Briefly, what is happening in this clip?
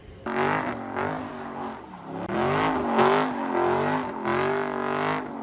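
Dodge Scat Pack's 392 HEMI V8 revving hard, pitch rising and falling over and over, with the rear tires spinning and squealing as the car does donuts.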